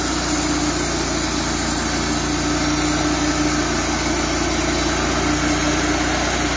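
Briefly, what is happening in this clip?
Wood-Mizer LT35HD sawmill's engine running steadily.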